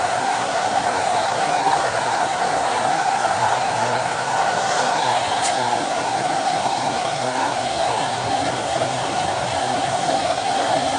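A cooling fan running with a steady whir and hum, with a faint click a little before five and a half seconds in.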